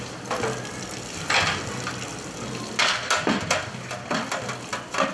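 Large steel cooking pots clanking and knocking against each other as they are washed under a running tap, with water splashing into them. There are several sharp metal knocks, the loudest about two and a half seconds in.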